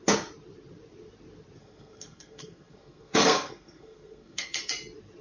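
Small glass spice jars knocked and set down on a metal tray: a few sharp clinks, the loudest about three seconds in, then a quick run of ringing clinks near the end.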